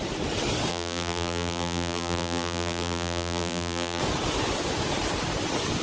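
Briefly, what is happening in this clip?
Sea water rushing past a moving ferry.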